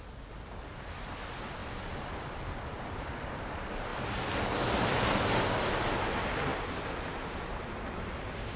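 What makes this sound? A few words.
ocean waves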